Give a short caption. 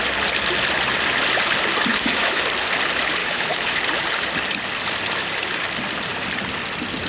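Rushing river water.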